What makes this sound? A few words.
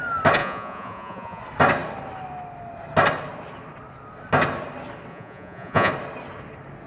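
pile driver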